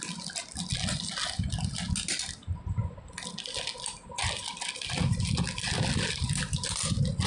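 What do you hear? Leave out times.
Plastic courier mailer bag crinkling and rustling as it is handled and cut open with scissors, in a run of short crackles.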